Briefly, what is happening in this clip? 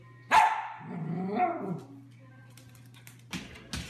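A dog barking in play, with a run of quick short barks and yips.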